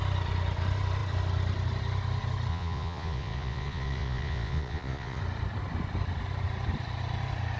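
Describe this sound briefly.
Yamaha MT-09 Tracer's 847 cc three-cylinder engine idling steadily.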